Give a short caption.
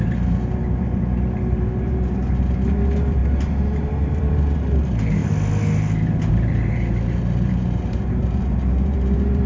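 Underfloor diesel engine of a Class 172 DMU with ZF Ecomat transmission, heard from inside the carriage.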